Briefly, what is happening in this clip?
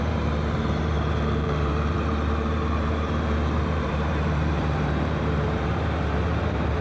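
Kubota M6040SU tractor's four-cylinder diesel engine running steadily under load while it drives a rotary tiller through flooded paddy mud.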